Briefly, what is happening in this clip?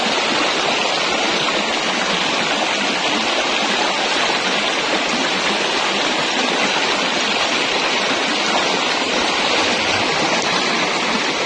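Shallow stream rushing steadily over rocks and around a wader's legs: a continuous even water noise.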